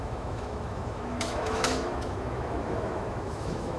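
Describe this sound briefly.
An 80 lb pistol crossbow shooting a bolt: a sharp snap of the string.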